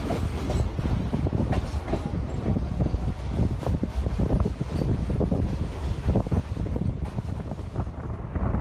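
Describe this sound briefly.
Moving express train heard from its open coach door: a steady rumble of the wheels with a rapid clickety-clack over rail joints and points.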